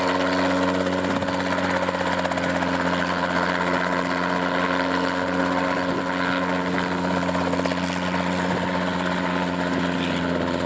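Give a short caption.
Safari 500 experimental light helicopter hovering low, its piston engine and main and tail rotors running steadily with a deep, even hum.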